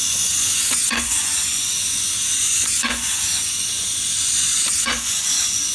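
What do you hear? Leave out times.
Clockwork spring motor of a plastic wind-up flipping monkey toy whirring.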